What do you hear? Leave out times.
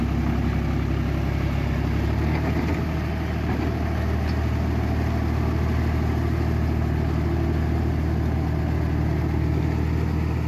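John Deere 5045D tractor's three-cylinder diesel engine running steadily under load as it works through deep mud.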